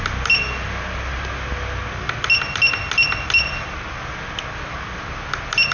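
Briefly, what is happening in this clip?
Keypad beeps from a Hikvision DS-K1T804BMF fingerprint attendance terminal: one short high beep for each key press, coming at irregular intervals and sometimes in quick runs of two to four, as a password and menu choices are keyed in. A faint low hum sits underneath.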